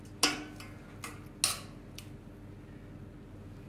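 Metal spoon clinking against a stainless steel saucepan of rhubarb compote: two sharp clinks about a second apart, with a couple of fainter taps.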